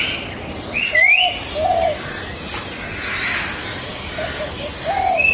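Hill myna calling: a series of varied calls, among them a quick rising whistle about a second in, several short low notes, and a high whistle near the end.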